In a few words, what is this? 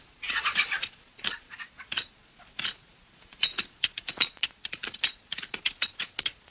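clicking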